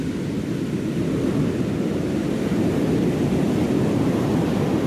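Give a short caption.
Heavy surf breaking on a beach, with wind rumbling on the microphone.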